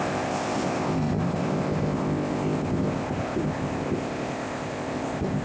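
Wind buffeting the microphone, a steady low rumble over the wash of surf on the shore.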